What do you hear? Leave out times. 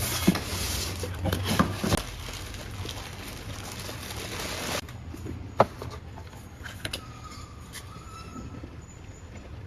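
Cardboard boxes being opened and unpacked by hand.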